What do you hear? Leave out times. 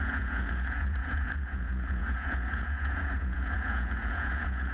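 Off-road race car's engine running steadily at racing speed, heard close up from the front of the car, with wind rumbling on the microphone.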